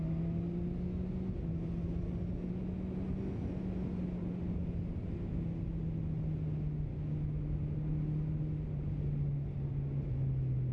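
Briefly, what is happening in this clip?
Honda CBR650R's 649cc inline-four engine pulling along at road speed.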